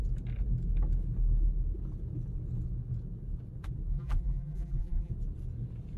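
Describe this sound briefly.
Car cabin noise while driving on an unpaved dirt road: a steady low rumble of tyres and engine, with scattered sharp clicks and ticks.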